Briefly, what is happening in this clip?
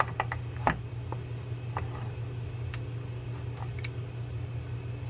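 Scattered light clicks and taps of a Penn Formula 15LD lever-drag fishing reel's parts being handled as its side plate is lifted off.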